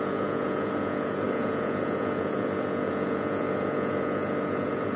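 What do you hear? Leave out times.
Milesto IV espresso machine's pump humming steadily while it pushes water through the coffee during an espresso shot.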